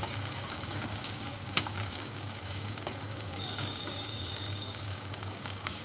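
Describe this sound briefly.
Sliced onions, capsicum, carrot and green chillies sizzling in hot mustard oil in a metal kadhai, with a spatula scraping and knocking against the pan as they are stir-fried.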